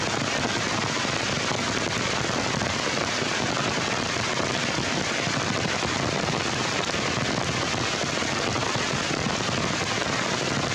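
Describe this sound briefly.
Heavy rain falling steadily, an even dense crackle of countless drops.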